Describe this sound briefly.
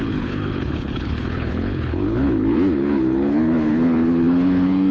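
A KTM motocross bike's engine revving hard while riding, its pitch climbing through each gear and falling back at shifts and off-throttle.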